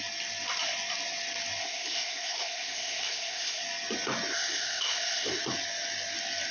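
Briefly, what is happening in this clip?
Chicken sisig simmering and sizzling in its sauce in a frying pan, a steady bubbling hiss.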